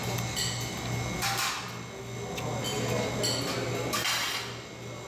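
Clatter of plates and cutlery: several sharp clinks, a few of them ringing briefly, over a steady low hum.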